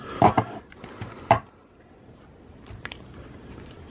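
Stacks of trading cards in clear plastic card holders tapped and set down on a tabletop: a few sharp clacks, the loudest about one and a half seconds in.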